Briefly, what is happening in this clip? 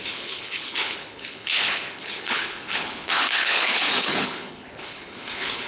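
Handling noise: irregular crinkling rustles, as of plastic being handled, with a few sharp taps.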